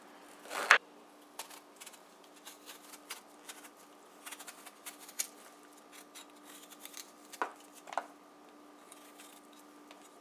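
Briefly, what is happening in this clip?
Kitchen knife cutting squash on a wooden cutting board: scattered knocks of the blade and pieces on the board.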